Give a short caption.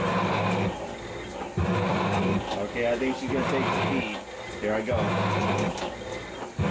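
Metal shaper ram stroking back and forth.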